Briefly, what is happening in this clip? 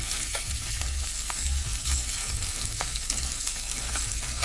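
Garlic fried rice (sinangag) with egg and corn sizzling steadily in a hot frying pan as it is stirred, with a utensil scraping and clicking against the pan now and then.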